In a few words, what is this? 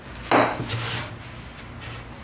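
wooden dowel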